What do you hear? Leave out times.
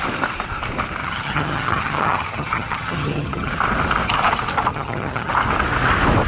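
Wind buffeting an action camera's microphone as a mountain bike descends a dirt trail at speed, with tyres rolling over dirt and roots, the bike rattling, and sharp knocks from impacts on the rough ground.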